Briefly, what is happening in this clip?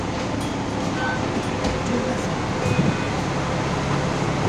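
Inside an Alexander Dennis Enviro500 MMC double-decker bus.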